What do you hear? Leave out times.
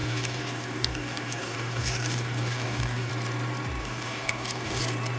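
Plastic center-console trim around a gear shifter being pried up and handled: scattered light clicks and rubbing over a steady low hum.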